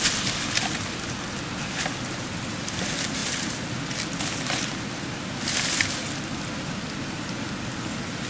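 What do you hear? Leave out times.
Dry bamboo leaves rustling and crackling in short irregular bursts as hands rummage through leaf litter, over a steady background hiss.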